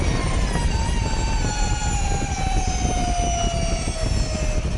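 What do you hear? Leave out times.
Ducati V21L MotoE electric race bike at speed, heard from its onboard camera.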